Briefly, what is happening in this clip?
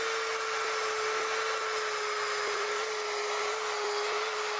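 A CK Turbo Sharp X tungsten grinder motor starts and runs with a steady whine while a tungsten electrode is sharpened against its diamond wheel.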